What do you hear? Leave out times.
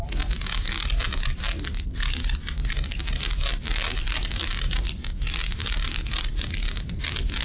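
A car on the move, heard from inside the cabin through a dashcam microphone: a steady low rumble of engine and road noise with dense, irregular crackling and rattling over it.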